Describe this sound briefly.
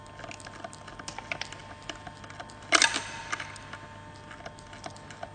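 Hand ratchet clicking and wrenches clinking on metal as the supercharger mounting bolts are worked on a Ford Coyote V8, in scattered short ticks.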